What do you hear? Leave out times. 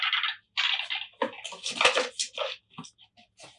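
Northern white-faced owl giving its rasping, rolling 'kyurururu' grumbling call: a string of short calls.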